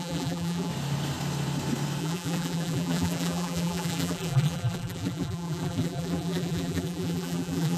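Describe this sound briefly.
Street motorcycle's engine running at a steady pitch, with a constant hiss of wind and road noise.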